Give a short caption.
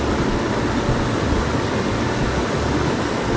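Small mountain stream rushing over stones: a steady, even water noise.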